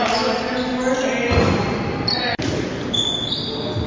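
Basketball bouncing on a gym floor among several players' voices, echoing in a large gymnasium, with a brief break about two and a half seconds in.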